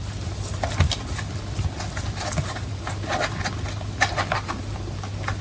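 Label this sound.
kitten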